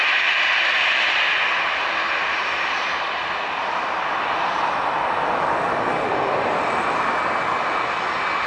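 Airbus A320's CFM56 turbofan engines running at low taxi power as the airliner turns slowly on the runway. A steady high whine over a rush of jet noise is loudest at first and eases off one to three seconds in, then holds steady.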